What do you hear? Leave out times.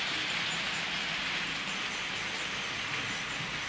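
Model Class 56 diesel locomotive and its wagons running on model railway track.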